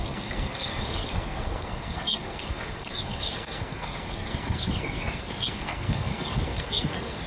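Hoofbeats of a ridden horse on a sand arena surface, heard as dull low thuds, with small birds chirping in short calls throughout.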